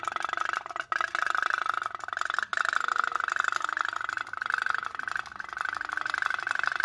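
Candle-powered tin pop-pop boat (putt-putt toy steam boat) running on water: a fast, steady putt-putt pulse that starts abruptly and drops out briefly twice, at about one and two seconds in.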